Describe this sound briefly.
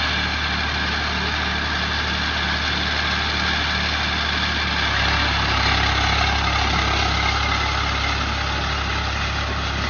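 Eicher tractor's diesel engine running steadily with a low, even engine note.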